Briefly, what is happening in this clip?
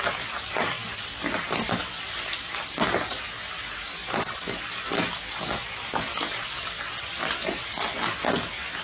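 Rain falling and dripping on forest leaves: a steady hiss dotted with many sharp, irregular drop taps.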